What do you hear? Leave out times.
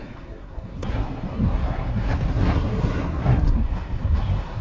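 Wind rumbling and gusting across the microphone on an open boat at sea, over the wash of the sea, with a few short knocks.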